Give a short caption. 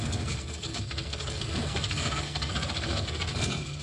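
A vehicle engine runs steadily under load while branches and brush crack and snap in irregular bursts.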